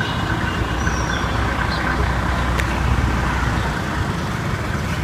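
Outdoor city ambience: a steady hum of distant road traffic with a low rumble that eases about two-thirds through, and a few faint high chirps near the start.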